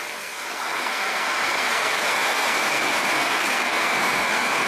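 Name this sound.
train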